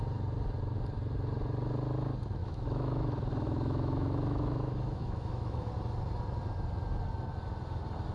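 Motorbike running along a road at steady speed, its engine and road noise heard from the rider's seat.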